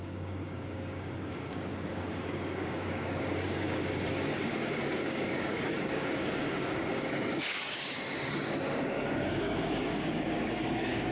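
Kalka–Shimla Railway narrow-gauge diesel locomotive running past close by with its coaches, the engine's hum growing louder as it draws alongside. About eight seconds in comes a sudden hiss of air lasting about a second.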